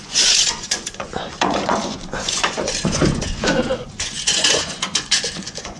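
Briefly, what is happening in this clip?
Irregular clinks, taps and short scrapes of metal being handled: tools and steel knocking and rubbing together in a series of short bursts.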